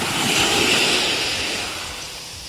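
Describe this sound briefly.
Small waves breaking and washing up a sandy beach.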